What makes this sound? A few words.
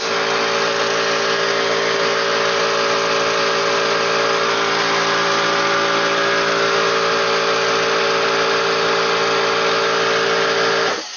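air compressor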